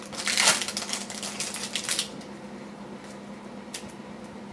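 Crinkling of a plastic trading-card pack wrapper being torn and pulled off the cards, loudest in the first second and fading out after about two seconds. After that the cards are handled quietly, with a couple of light clicks.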